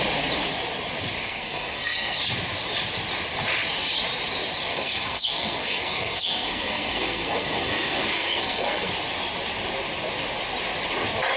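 Small birds chirping in short, scattered calls over steady outdoor background noise, with two louder chirps about five and a half and six and a half seconds in.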